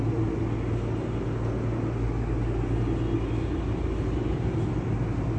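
A steady low mechanical hum over an even rushing noise, unchanged throughout.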